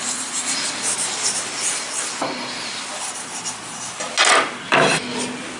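Hands rubbing and handling a carved wooden bowl, a faint dry rubbing and scratching, with two sharp knocks about four and a half and five seconds in.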